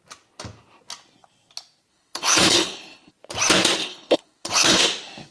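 Ryobi HP 18V cordless brad nailer firing three brad nails into a board in bump (contact-actuated) mode, each shot set off by pressing the nose down with the trigger held, about a second apart in the second half. A few faint clicks of handling come first.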